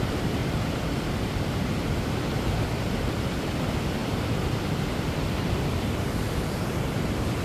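Waterfall and rapids rushing steadily: a heavy flow of mountain-stream water pouring down a rock chute into a pool and over rocks.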